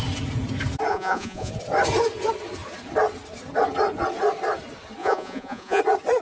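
Dogs barking at each other through a wire mesh fence: many short, rapid, irregular barks. A low rumble fills the first second before the barking starts.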